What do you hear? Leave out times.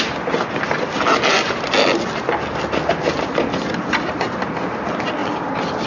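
Motorcycle plastic fairing panels being worked loose by hand: rubbing, scraping and small clicks of plastic on plastic.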